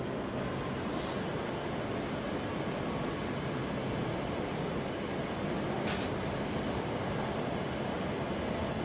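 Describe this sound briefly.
Interior of a São Paulo Metro Line 5 Frota P subway car running at speed through a tunnel: a steady rumble of wheels on rail with running-gear hiss.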